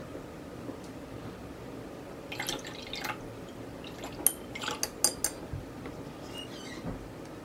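A paintbrush being rinsed in a jar of water: faint swishing about two and a half seconds in, then several light clinks with a brief ring against the jar.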